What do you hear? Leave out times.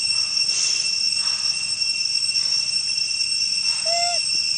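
Steady high-pitched drone of forest insects.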